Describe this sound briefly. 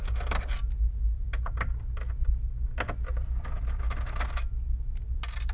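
Irregular small clicks, rattles and scrapes of hands working cables, connectors and parts on the metal chassis of a disassembled all-in-one computer, over a steady low hum.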